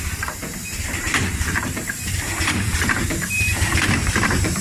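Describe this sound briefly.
SKP-1N rotary aluminium coffee capsule filling and sealing machine running.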